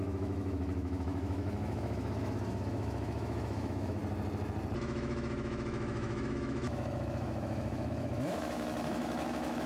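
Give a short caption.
Naturally aspirated Honda Civic drag car's engine at full volume.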